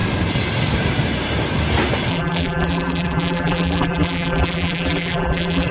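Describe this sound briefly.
Freight train of rail tank cars rolling past close by: a steady rumble of wheels with clickety-clack over the rail joints.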